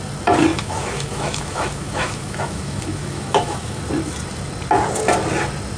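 Spatula stirring thickening vermicelli milk pudding in a pan: irregular soft knocks and scrapes against the pan, about one or two a second.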